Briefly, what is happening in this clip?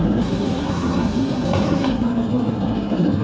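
Interior of a VMZ-52981 trolleybus: a steady hum from the vehicle.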